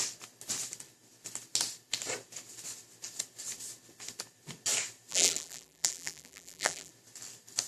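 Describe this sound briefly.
A sheet of origami paper being folded and creased by hand: irregular short crisp rustles and crackles with quiet gaps between.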